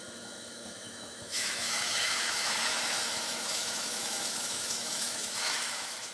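Beaten egg batter with masala, onion and tomato hitting hot oil in a frying pan and sizzling. The sizzle starts suddenly about one and a half seconds in and eases off near the end.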